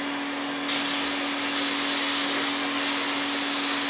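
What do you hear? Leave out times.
Sandblast cabinet gun blasting revolver parts with compressed air and abrasive: a loud, steady hiss over a steady motor hum.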